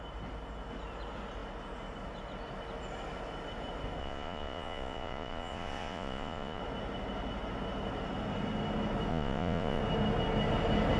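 Freightliner Class 66 diesel-electric locomotive, with its two-stroke V12 diesel engine, approaching at the head of a freight train and growing steadily louder as it draws alongside. A steady high whine sits over the engine note, and its pitch bends upward near the end.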